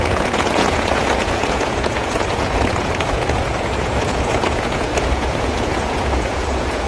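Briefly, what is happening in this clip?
Steady rain pattering on a tarp overhead.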